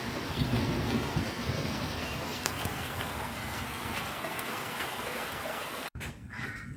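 Heavy rain pouring steadily, with a low rumble swelling about a second in. Near the end the sound breaks off abruptly and gives way to a duller, quieter hiss.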